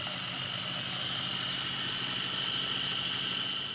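Countertop food processor motor running at speed, blending and emulsifying a thin garlic, lemon and olive-oil sauce. It is a steady whir with a high whine and is switched on right at the start.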